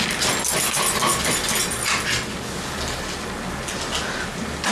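Clay tanjia jars being handled and set down in hot ashes: scattered light clinks and scrapes, with a louder knock near the end.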